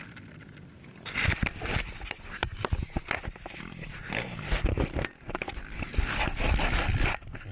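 Handling noise of a GoPro action camera picked up off the ground and fumbled in the hand: rubbing, scraping and repeated sharp knocks right on its own microphone, starting about one and a half seconds in.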